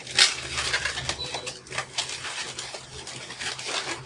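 Inflated latex twisting balloons rubbing and squeaking against each other and against the hands as they are bent and twisted into loops, in a string of short, irregular squeaks and scrapes.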